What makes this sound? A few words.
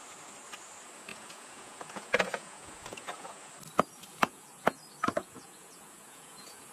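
wood knocking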